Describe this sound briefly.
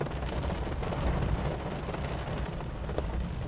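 Heavy rain pattering steadily on a car, a dense hiss of countless drop strikes.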